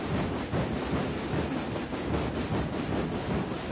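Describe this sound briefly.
Massed snare drums (tambores) and rope-tensioned bass drums (bombos) beaten together in a dense, unbroken roll, a steady rumbling din with no single beat standing out.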